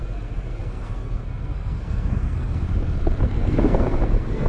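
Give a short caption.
Honda NC750X parallel-twin engine running as the motorcycle rides along, mixed with wind noise on the microphone.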